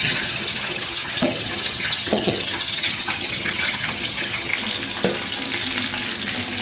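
Slices of food sizzling in hot oil in a karahi, a steady crackling hiss. A few light knocks of a metal spoon against the pan come through as the pieces are pressed and turned.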